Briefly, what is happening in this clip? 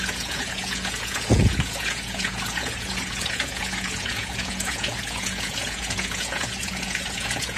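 Top-load washing machine agitating a load of white laundry in water.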